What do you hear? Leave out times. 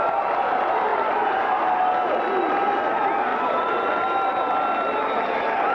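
Arena crowd cheering and shouting steadily.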